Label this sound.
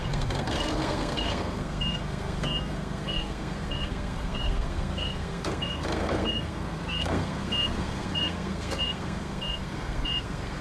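forklift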